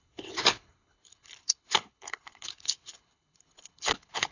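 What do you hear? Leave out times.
Clear plastic piping bags filled with slime crinkling and rustling as they are handled, in short irregular bursts.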